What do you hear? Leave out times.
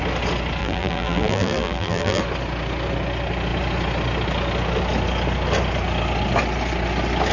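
Tractor engine running steadily while pulling an old potato planter, with the planter's mechanism clattering over the top.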